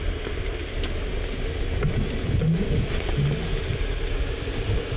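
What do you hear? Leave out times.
Muffled underwater sound picked up by a camera held below the surface.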